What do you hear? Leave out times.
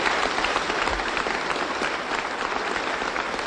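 Sustained applause from a large audience, a dense steady crackle of many hands clapping.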